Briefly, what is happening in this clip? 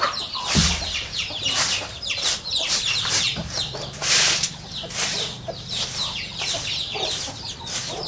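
A short grass hand broom sweeping a dirt floor in quick, repeated strokes, with chickens clucking.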